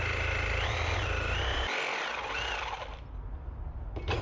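Kobalt cordless angle grinder cutting a ring off a steel exhaust ball-socket pipe clamped in a vise: a loud, high whine that shifts in pitch as the wheel bites, stopping about three seconds in, followed by a single click near the end.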